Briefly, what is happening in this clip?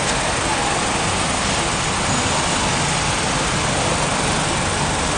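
Steady, even background noise with a low rumble and no distinct events.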